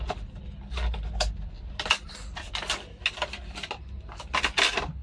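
Hands opening a cardboard product box and sliding the packaged power bank out: irregular clicks, taps and scrapes of cardboard and plastic packaging.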